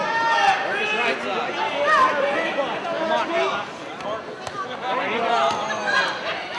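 Crowd of fight spectators yelling and shouting over one another, many voices at once with no single voice standing out.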